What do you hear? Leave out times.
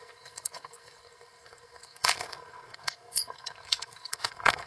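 A scatter of sharp knocks and clicks, typical of handling noise.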